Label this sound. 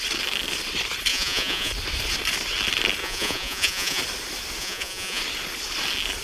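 snow crunching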